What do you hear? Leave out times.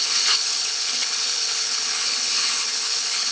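Wood lathe turning a dark hardwood box while a hand-held turning tool cuts into the spinning piece, giving a steady hiss of shavings coming off.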